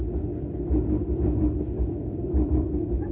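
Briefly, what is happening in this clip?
Train crossing a steel railway bridge: a loud, steady rumble with a droning hum.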